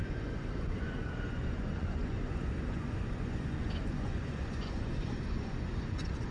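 Steady low rumble of wind buffeting the microphone, with a sharp click just after the start and another near the end.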